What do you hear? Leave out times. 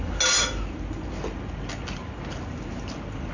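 Fingers mixing rice and gravy on a steel plate, with light scraping and two sharp metallic clinks against the plate.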